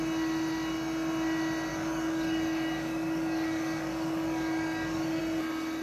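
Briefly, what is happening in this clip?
Bütfering AWS-C 1100 wide belt sanding machine running with a loud, steady hum while a chipboard panel is fed in on its conveyor belt.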